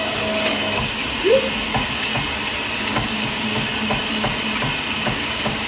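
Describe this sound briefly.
Centrifugal juicer's electric motor running steadily with a constant hum while leafy greens are fed through it, with a few faint clicks.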